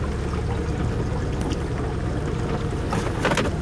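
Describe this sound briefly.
Steady low hum and water noise from a river boat.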